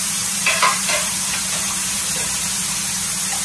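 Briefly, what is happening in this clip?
Flour-battered pollock fillets frying in hot grease: a steady sizzle.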